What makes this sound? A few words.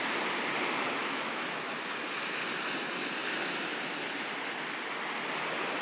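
waves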